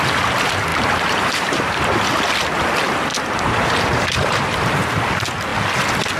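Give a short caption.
Shallow river rushing steadily over stones.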